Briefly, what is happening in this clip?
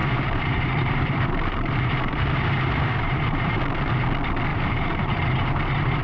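Onboard sound of a small single-seat dirt-track race car's engine running at a steady, even pace, a loud constant drone.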